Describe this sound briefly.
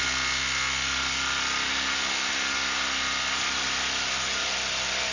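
Hilti SID 2-A12 12-volt brushless impact driver hammering steadily as it backs a lag screw out of a wooden block. It starts just after the outset and runs on at an even pitch and level.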